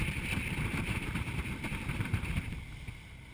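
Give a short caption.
A ski boat's engine running at towing speed under heavy wind rush on the microphone.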